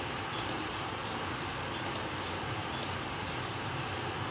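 Computer mouse clicking three times, each a quick press-and-release double tick, as spline points are placed. A faint short high chirp repeats about twice a second behind them.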